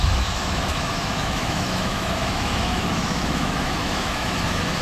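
Cosmos 16 WFGR wall fan running steadily: an even rush of air from the spinning blades.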